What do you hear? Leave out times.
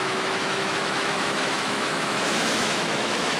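Single-cylinder pit bike engine running hard at steady high revs while riding.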